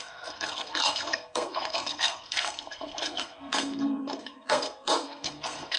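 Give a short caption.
A stainless steel spoon stirring curd into a thick spice paste in a bowl: irregular scrapes and clinks of the spoon against the bowl's sides.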